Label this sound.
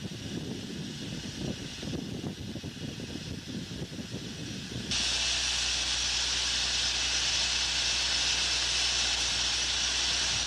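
ship machinery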